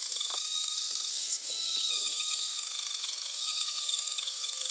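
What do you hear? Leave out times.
Angle grinder running with its disc cutting into a wooden log: a steady high whine over irregular scratchy grinding of wood.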